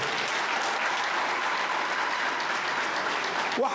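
Audience applauding steadily; a man's voice comes back in just before the end.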